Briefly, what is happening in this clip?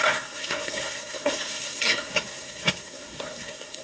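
Water trickling faintly, broken by scattered clicks and a few sharp knocks.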